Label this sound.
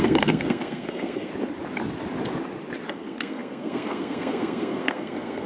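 waves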